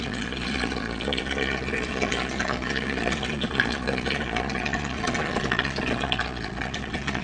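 Hot water from a gooseneck electric kettle pouring in a thin, steady stream into a clear blender jar of matcha mix, splashing as the jar fills.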